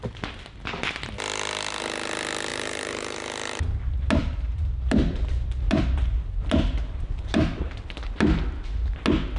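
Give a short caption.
Hammer driving a steel spike into a log.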